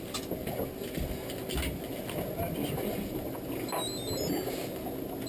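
A few sharp knocks and clicks on a boat deck as a hooked striped bass is unhooked, over a steady low rumble.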